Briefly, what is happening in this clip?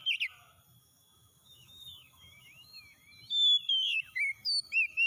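Male Oriental magpie-robin singing.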